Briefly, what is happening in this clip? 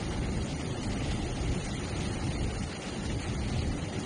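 Freight train of open wagons running through floodwater covering the track: a steady loud rushing of water thrown up by the wheels mixed with the rumble of the wagons.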